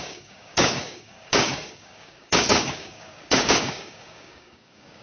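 AR-15-style semi-automatic rifle fired seven times: three single shots about a second apart, then two quick pairs. Each shot trails off in a fading echo.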